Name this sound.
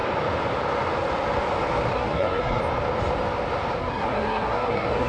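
jet engine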